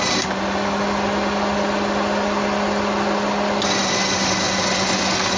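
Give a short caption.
Electric winch on a Polaris RZR 570 running with a steady, even-pitched whir as it pulls the mud-stuck machine free.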